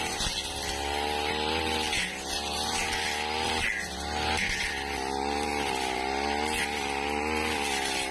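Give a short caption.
Backpack brush cutter engine running at high revs, its pitch rising and dipping repeatedly as the blade cuts through dry grass and weeds.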